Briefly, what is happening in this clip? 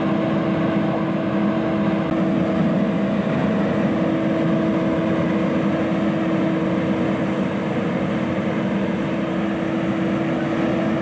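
Fire engine's engine running at a steady speed to drive its pump for the hose lines: a loud, constant drone with a steady hum.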